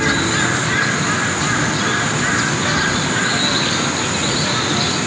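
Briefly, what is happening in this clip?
Outdoor ambience of birds calling repeatedly, with short chirping calls scattered throughout, over a steady high-pitched hum.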